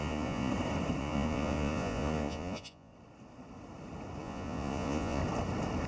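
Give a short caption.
Small waterfall and rocky mountain stream rushing.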